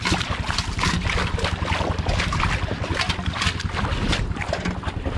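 Feet wading through ankle-deep water over soft mud, splashing and sloshing with each step, over a steady low rumble of wind on the microphone. The mud is soft enough that the feet sink in.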